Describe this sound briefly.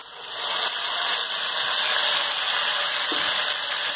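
Seasoned chicken pieces sizzling as they drop into a hot pot of melted lard and caramelised sugar.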